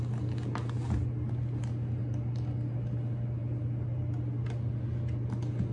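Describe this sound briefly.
Steady low room hum, with a few light clicks and taps as hands turn a carbon-fibre motorcycle helmet.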